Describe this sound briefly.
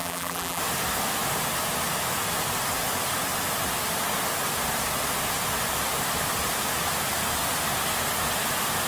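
Steady rush of a mountain stream's falling water, a dense even hiss.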